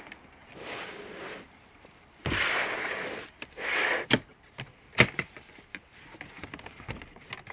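Rustling and handling noises as papers and belongings are rifled through: a few rustling bursts, the longest about a second, among sharp clicks and knocks, the loudest knock about four and a half seconds in.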